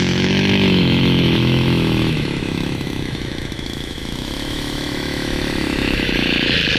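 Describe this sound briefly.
Laser 80 four-stroke glow engine of a 1/5-scale RC model plane running at low throttle through landing and the rollout and taxi on grass.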